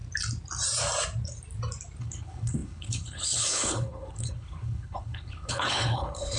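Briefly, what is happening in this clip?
A person slurping and chewing spicy ramen noodles.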